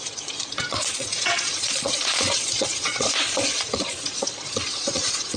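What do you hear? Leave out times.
Slotted wooden spatula stirring and tossing whole shallots, garlic and dried red chillies in hot oil in a pan: irregular clicks and scrapes of wood on the pan and the tumbling shallots, over a faint sizzle.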